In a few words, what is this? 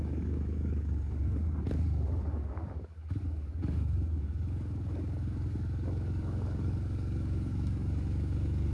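motorcycle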